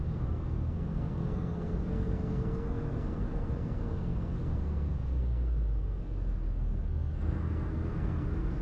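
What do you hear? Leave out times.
Four-wheel-drive vehicle driving along a gravel track, with a steady low rumble of engine and tyres.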